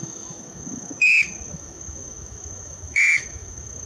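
Wooden tinamou call (pio) blown twice: two short whistled notes about two seconds apart, imitating a tinamou to lure it in. A steady high insect buzz runs underneath.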